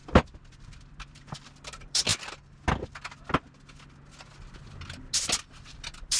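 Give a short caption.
Pneumatic rivet squeezer setting rivets in an aluminum aircraft bulkhead: short, sharp bursts and clicks at irregular intervals, about eight in all.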